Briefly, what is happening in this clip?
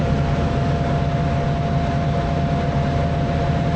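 Airport ground support equipment running steadily at a parked airliner: a low rumble and hum with a constant mid-pitched whine.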